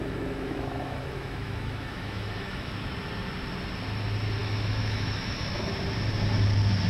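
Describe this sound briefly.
The four Rolls-Royce Dart turboprop engines of a Vickers Viscount taking off and climbing away.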